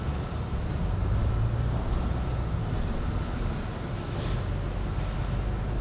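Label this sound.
wind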